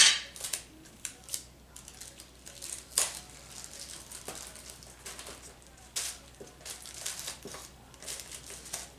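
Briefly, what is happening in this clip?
Clear tape being pulled off the roll and pressed around cardboard boxes and tissue paper on a plastic mesh basket: irregular crinkles, rustles and short rasps.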